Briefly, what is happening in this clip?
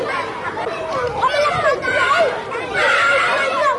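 Many high voices chattering and calling out over one another at once, like children at play, with no one voice standing out.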